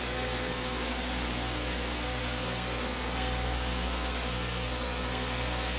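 Steady hiss with a low hum underneath, the noise floor of a silent home-movie film transfer with no sound of its own; it stops abruptly at the very end.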